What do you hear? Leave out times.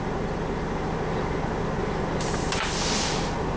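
Steady hum of a car idling, heard inside the cabin.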